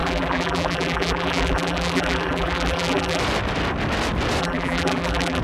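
Loud, steady wind blast buffeting a helmet-mounted phone microphone as a KTM Duke 390 is ridden at speed, with the bike's single-cylinder engine buried underneath.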